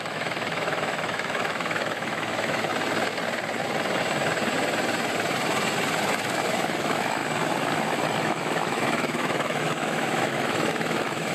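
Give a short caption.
A CH-53 heavy transport helicopter, powered by twin turboshafts, hovering low with a sandbag load slung beneath it. Its rotor and engines make a loud, steady noise with a thin high whine over it.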